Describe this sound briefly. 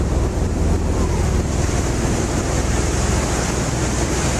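A river cruise boat's engine running steadily under way, with water rushing past the hull and wind buffeting the microphone.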